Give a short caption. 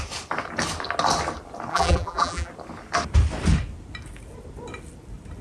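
Irregular clatter and scraping of kitchen utensils and cookware.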